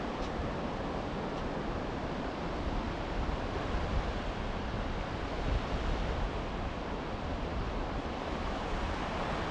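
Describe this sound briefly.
Ocean waves breaking and washing up a beach.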